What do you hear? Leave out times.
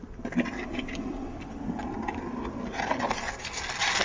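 Footsteps and shoe scrapes on pavement.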